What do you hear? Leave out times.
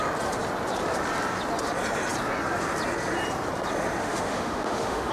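Soft tennis play.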